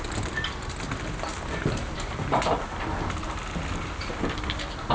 Marina Deportiva del Puerto de Alicante, Alicante, Spain - (21 BI) Boats creaking and crackling + RF interferences
Boats squeaking, creaking, and crackling with parts of interesting RF interferences.
binaural recording with Soundman OKM + Zoom H2n
sound posted by Katarzyna Trzeciak